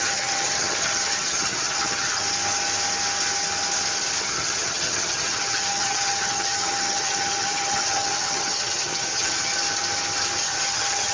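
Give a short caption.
Feed pulverizer (grain grinding mill) running steadily while it sucks grain kernels up its intake hose and blows the ground powder out through a cyclone. A steady whine sits over a loud grinding rush with a low hum beneath.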